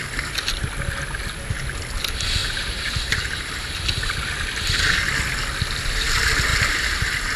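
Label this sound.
kayak paddling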